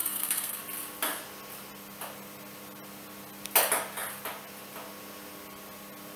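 A kittens' toy ball knocking and clattering on a hard tile floor: a few sharp clinks, the loudest about four seconds in.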